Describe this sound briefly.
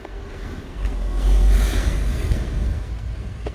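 Clicks and knocks of plastic and metal parts as a new chain is fitted to an electric chainsaw and its side-cover tensioning knob is turned, with a few spells of low rumble.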